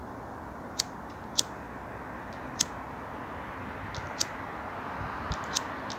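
A gas lighter being flicked over and over: about nine sharp clicks at uneven intervals, without lighting. The lighter is partly out of gas.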